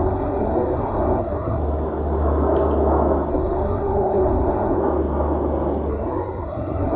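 Light plastic-and-metal clicks from a screwdriver's bit cartridge and cap being handled: one about two and a half seconds in and two close together near the end, over a steady low background rumble.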